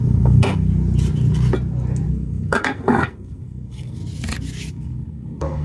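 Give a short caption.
A metal ladle knocking and scraping in a large cooking pot.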